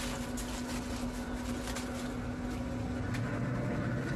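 Aluminium foil crinkling as a brisket is wrapped tightly, over the steady low hum of a pellet smoker's fan. The hum changes and gets a little louder about three seconds in, as the smoker's lid is opened.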